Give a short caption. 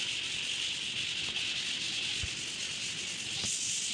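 Dried wall putty being hand-sanded with an emery sheet: a steady, scratchy hiss of abrasive paper rubbing back and forth over the wall.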